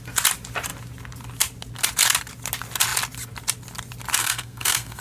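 Plastic Pyraminx Duo puzzle being scrambled by hand, its faces turning in quick twists with a string of irregular sharp plastic clicks.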